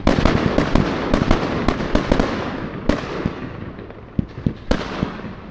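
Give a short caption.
Aerial fireworks bursting overhead.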